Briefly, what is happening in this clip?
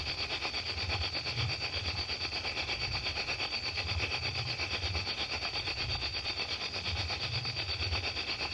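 A chorus of crickets chirping steadily in rapid pulsing trills, with an irregular low rumble underneath.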